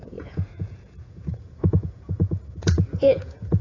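Plastic fashion doll being handled and posed close to the microphone: a run of soft, irregular low thumps, then a sharp click about three seconds in as a part snaps into place.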